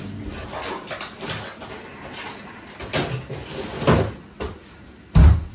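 A few scattered knocks and clunks of things being handled, the loudest a heavy thump near the end. A low steady hum stops about half a second in.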